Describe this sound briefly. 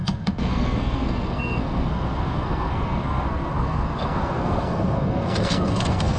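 Jeep under way: engine and road noise building.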